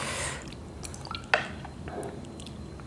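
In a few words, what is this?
pouring water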